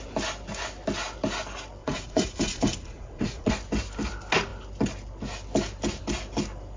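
A tool scratching at the edge of cardstock to distress and fray it: short, irregular scraping strokes, roughly three a second.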